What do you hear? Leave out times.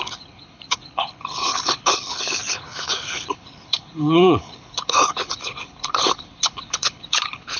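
Close eating sounds of a person eating snail curry by hand: sucking and slurping snail meat and sauce from the shells, chewing, lip smacks and finger licking, in many short irregular bursts.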